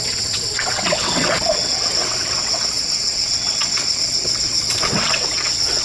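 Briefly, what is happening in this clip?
Water trickling steadily.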